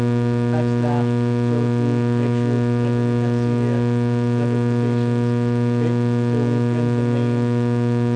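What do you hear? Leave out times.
Steady electrical mains hum with a ladder of even overtones, strongest low down, and faint indistinct voices murmuring underneath.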